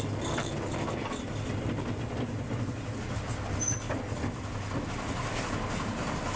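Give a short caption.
A train rolling slowly along the track, heard from on board: a steady low rumble with the clatter of wheels over rail joints and points.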